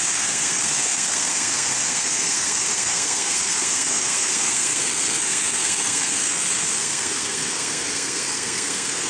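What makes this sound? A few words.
waterfall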